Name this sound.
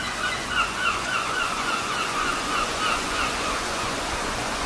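gull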